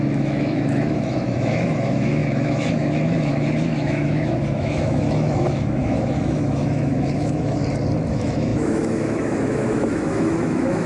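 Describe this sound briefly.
Unlimited hydroplane race boats running flat out, a steady engine drone carrying across the water.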